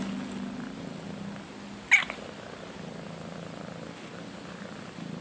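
Domestic cat purring steadily close to the microphone. A brief sharp noise cuts in about one and a half seconds in and is the loudest moment.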